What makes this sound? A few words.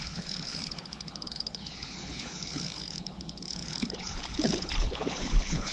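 waves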